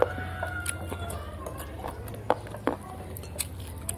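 A drawn-out call that rises and is then held for about a second at the start, then a few sharp clinks like utensils against a bowl, over a steady low hum.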